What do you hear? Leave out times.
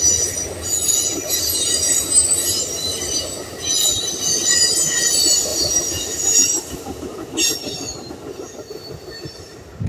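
Amtrak passenger train passing close by: the diesel locomotive's low rumble first.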